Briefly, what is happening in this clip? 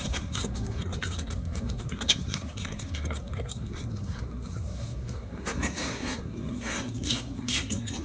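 Small dog chewing pieces of raw red bell pepper, with irregular crunches.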